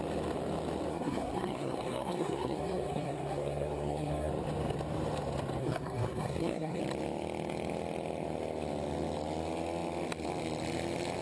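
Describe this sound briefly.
A racing buggy's engine at high revs, heard from on board. Its pitch climbs and falls several times as the throttle is lifted and reapplied through the corners.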